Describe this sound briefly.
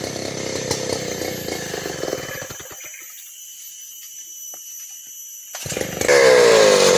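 Insects chirring in a rhythm.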